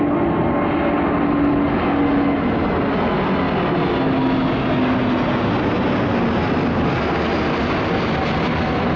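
Jet aircraft passing close by at an airport, a loud steady roar with engine tones sliding slowly down in pitch as it goes past.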